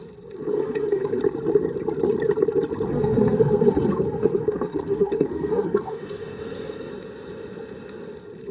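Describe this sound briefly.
Scuba diver breathing through a regulator underwater, slow and even: a bubbling rush on each exhale alternating with a thin hiss on each inhale, four exhales and three inhales.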